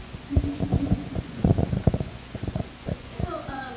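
Handling noise from a handheld microphone: a rapid run of dull low bumps and rubs lasting about two and a half seconds, then a voice starting near the end.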